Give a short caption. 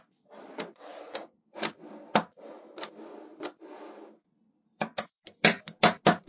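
Small magnetic balls clicking sharply as they snap onto one another, in quick runs of clicks.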